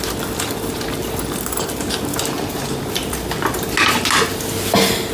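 A West Highland white terrier licking and chewing food from a metal spoon: faint, quiet licking, with a few sharp clicks about three and a half seconds in and one more near the end.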